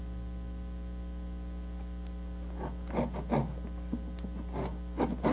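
A steady electrical hum, then from about halfway through a handful of short strokes of a backsaw starting a cut through a piece of quarter round in a miter box.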